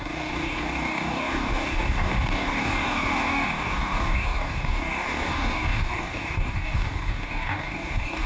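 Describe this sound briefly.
Dirt bike engine heard from the bike itself, revving up and down as the rider accelerates and backs off along a rough trail. Frequent knocks and low thumps run through it.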